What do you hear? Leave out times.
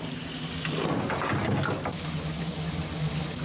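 Tap water running hard from a spray faucet into a stainless-steel sink as boiled beef bones are rinsed by hand, with splashing, over a steady low hum. Scattered sharp knocks of bones against metal come before and after the rinsing.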